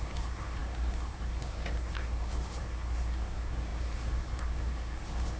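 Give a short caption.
Stylus scratching and lightly tapping on a graphics tablet, with scattered faint strokes, over a steady low hum.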